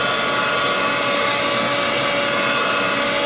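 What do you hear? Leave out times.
Handheld hot-air blower running steadily, drying freshly applied ink on a canvas tote, a constant rush of air with a steady motor whine.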